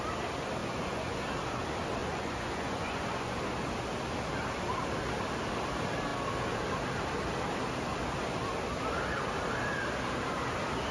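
Water gushing out of a tube water slide and churning down the splash-down runout lane: a steady, even rush of water.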